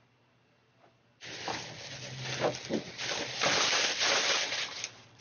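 Thin plastic Target shopping bag rustling and crinkling as hands rummage through it, starting about one and a half seconds in and loudest near the middle.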